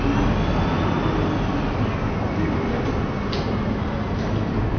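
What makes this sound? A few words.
traffic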